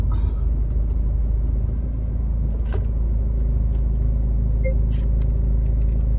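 Steady low engine and road rumble heard inside a car's cabin as it drives, with a couple of faint clicks.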